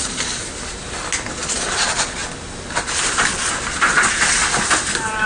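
Papers rustling and being handled, with a few small clicks, over a steady background hiss. A brief faint voice comes in just before the end.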